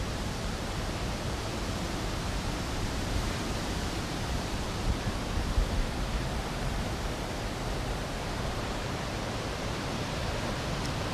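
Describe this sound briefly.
Waterfalls and a stream cascading through a rock gorge.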